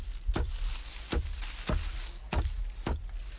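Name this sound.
chopping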